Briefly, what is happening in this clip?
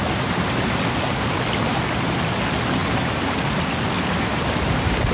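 Highland mountain river flowing steadily over rocks, a constant even rush of water.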